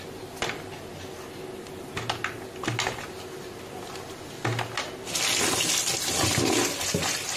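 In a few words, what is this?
water tap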